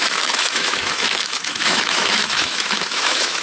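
Dry leaves and undergrowth being disturbed: a dense, continuous crackling rustle.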